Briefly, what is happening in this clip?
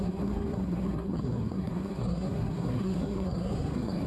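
Electric motors and propellers of a radio-controlled aircraft heard from on board, a steady loud hum with wind on the microphone.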